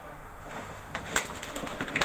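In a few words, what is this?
handling noise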